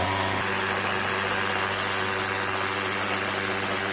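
Cordless drill boring a hole into a wall, its motor running at a steady speed under load. The motor's pitch dips slightly just after the start, then holds steady.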